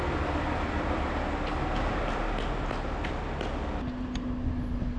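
Steady low rumble of a vehicle in motion. A quick run of light clicks comes between about two and four seconds in, and a steady hum starts about four seconds in.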